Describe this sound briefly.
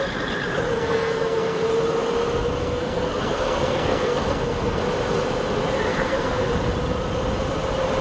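Electric go-kart motor whining at speed. Its pitch dips and rises again several times as the kart slows for corners and accelerates out of them, over rumbling tyre and chassis noise.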